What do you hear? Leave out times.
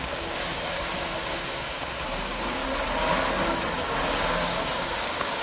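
Concrete mixer truck running steadily, its engine turning the drum as concrete is discharged down the chute.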